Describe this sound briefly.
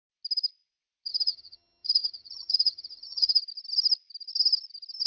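Insects chirping in fast, high-pitched pulse trains.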